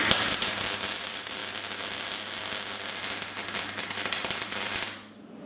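Electric arc welding on steel: the arc crackles and spits steadily for about five seconds as a bead is laid joining a steel tube to a steel bar, with a faint low hum under it, then cuts off as the arc is broken.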